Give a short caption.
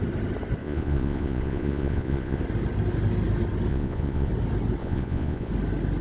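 A vehicle engine running as it travels.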